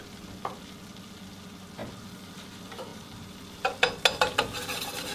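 A faint steady hiss. From about three and a half seconds in, a wire whisk clicks and scrapes against a stainless steel pan as a butter-and-flour roux is whisked, and the sizzling gets louder.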